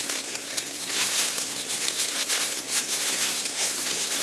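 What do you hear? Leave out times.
Clear plastic wrap crinkling and crackling as hands peel it off a sandwich, in irregular rustles throughout.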